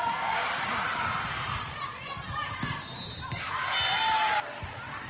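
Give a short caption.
Volleyball rally in a large echoing gym: players and spectators shouting, with repeated thuds of the ball and feet on the hardwood floor.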